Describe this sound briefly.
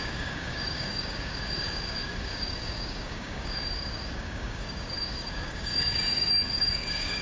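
A train running on the rails, its wheels giving a thin, high, steady squeal that comes and goes over a low rumble.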